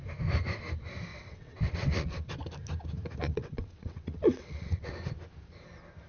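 A hunter breathing hard and fast in short, shaky breaths, typical of buck fever after shooting at a deer, with rustling against the microphone and a sharp squeak about four and a half seconds in.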